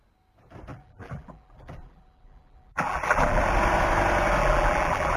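A few faint clicks, then about three seconds in the Opel Mokka's Ecotec engine starts and runs steadily.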